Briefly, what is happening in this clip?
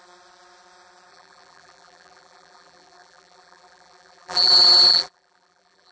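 Steady buzzing hum of a DJI Phantom 4 quadcopter's propellers hovering overhead.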